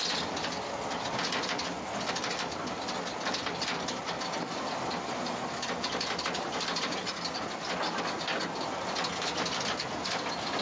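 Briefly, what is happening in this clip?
Small open-car tourist train rattling and clattering along its track, with a steady run of clicks and knocks from the cars and wheels over the engine's running.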